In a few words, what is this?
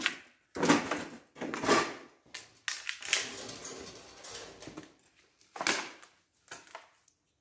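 footsteps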